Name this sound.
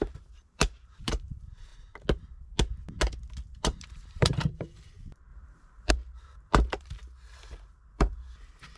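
saw and axe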